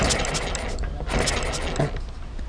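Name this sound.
model engine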